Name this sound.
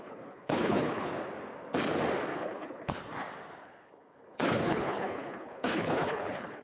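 fireworks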